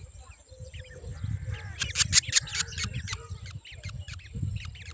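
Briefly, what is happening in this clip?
Drongo nestlings begging for food in the nest.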